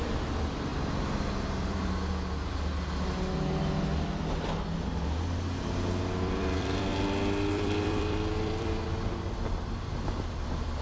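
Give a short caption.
Race car engine pulling hard on track.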